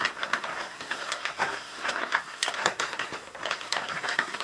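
Plastic shower curtain rustling and crinkling with rapid, irregular crackles as a cat claws and bats at it from inside the tub.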